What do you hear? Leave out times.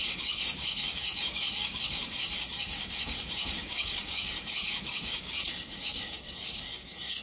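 Forged steel kitchen-knife blade stroked rapidly back and forth on a wet whetstone.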